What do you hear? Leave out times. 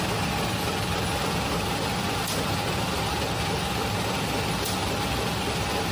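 Conveyor bread oven and its machinery running with a steady hum and rush.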